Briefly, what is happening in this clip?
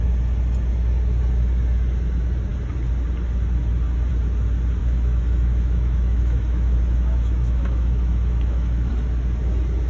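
Steady low rumble and hum inside an Amtrak passenger railcar standing at a station.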